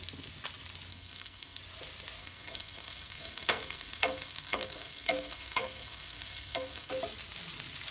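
Sliced onions sizzling in hot sesame oil in a non-stick kadai while being stirred with a wooden spatula. From a little before halfway, about eight quick knocks and scrapes of the spatula against the pan.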